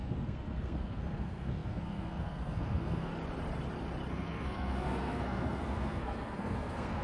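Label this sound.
traffic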